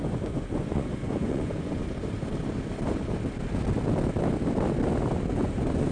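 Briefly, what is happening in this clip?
Motorcycle engine accelerating.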